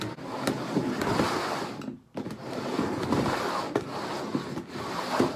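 Upturned plastic bowls sliding and scraping across a tabletop as they are shuffled, with scattered light knocks and a short pause partway through.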